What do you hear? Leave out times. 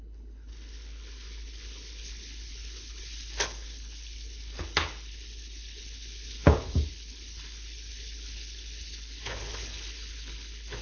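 Butter and sliced mushrooms sizzling steadily in a nonstick frying pan.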